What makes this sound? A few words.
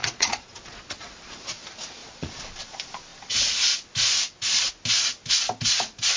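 hand brushing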